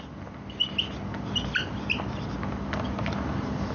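Dry-erase marker writing on a whiteboard, several short high squeaks and scratches in the first half, one squeak sliding down in pitch, over a faint steady hum.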